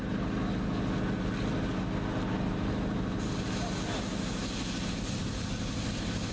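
A fire engine's motor running steadily while it pumps water, under the hiss of a fire hose spraying; a higher hiss joins about three seconds in, and the sound fades out at the end.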